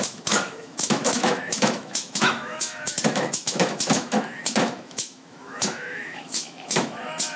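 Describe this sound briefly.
Pneumatic groundbreaker zombie prop running a relay-switched sequence: a rapid, irregular clatter of air valves and cylinders, with its air pressure turned well down.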